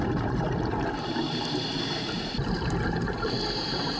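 Steady underwater ambient rush picked up by a camera in an underwater housing on a reef dive.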